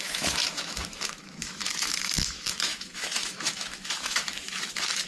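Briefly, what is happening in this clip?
Cellophane wrapper of a 1985 Topps cello pack of baseball cards crinkling and crackling as it is worked open slowly by hand.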